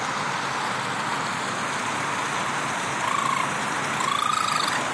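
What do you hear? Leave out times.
Juvenile raccoon separated from its family, giving short, high-pitched distress cries at irregular intervals, about a dozen, some in quick pairs, over a steady background hiss.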